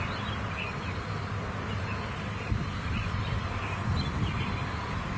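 Steady insect buzzing with scattered faint high chirps, over a low steady rumble.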